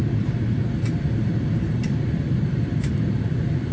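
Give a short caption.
Steady cabin noise inside a Boeing 787-8 airliner on descent, heard at a window seat. It is a loud, even, deep rumble of engine and airflow noise.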